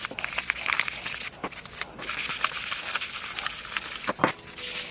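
Fine 1500-grit sandpaper scratching as a small steel wrench part is rubbed back and forth on it by hand, a rasping hiss with scattered small clicks and knocks.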